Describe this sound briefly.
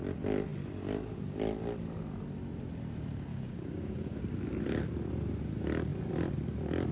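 Sport quad and dirt bike engines running and revving together on a group street ride, the nearest a Honda TRX400 quad.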